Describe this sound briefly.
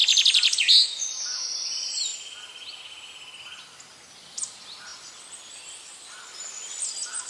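Birds chirping and calling.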